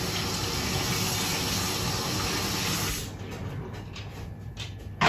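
Kitchen tap running into a sink, a steady hiss for about three and a half seconds, then turned off. After it, faint sizzling and crackling of salmon fillets frying in oil, and a single short knock near the end.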